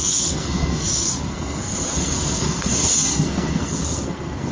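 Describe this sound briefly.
Train running past close by: a steady low rumble of wheels on the rails.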